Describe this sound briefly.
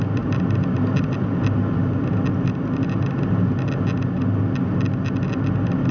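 Steady cabin noise of a jet airliner in cruise: a constant low drone of engines and airflow past the fuselage, unchanging throughout.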